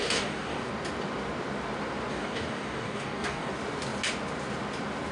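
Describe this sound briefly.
Scattered light clicks and clinks of small hard objects being handled, about seven of them at irregular intervals over steady background noise.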